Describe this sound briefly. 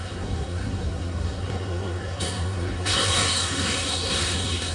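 Diesel freight locomotive's air horn sounding at a crossing.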